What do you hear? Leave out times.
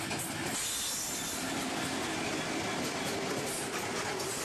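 Class 66 diesel-electric locomotive, with its two-stroke V12 engine, approaching and passing close by at speed with a train of loaded container wagons.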